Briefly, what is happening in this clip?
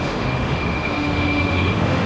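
Outdoor ambience fading in: a steady low rumble with scattered bird chirps.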